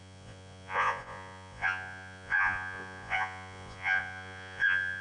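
A recorded dog bark sample played back over a hall's loudspeakers: six high-pitched barks in a row, about three-quarters of a second apart, over a steady low hum. This is the high-pitched kind of bark that listeners rate as the most annoying.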